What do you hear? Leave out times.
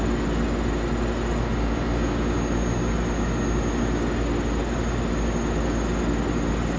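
Heavy rotator tow truck's diesel engine running steadily with a low drone, powering the hydraulic crane boom as it lifts a steel pillar.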